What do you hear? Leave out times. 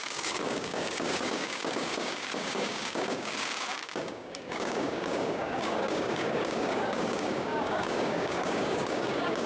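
Aerial fireworks bursting overhead in a string of bangs and crackles.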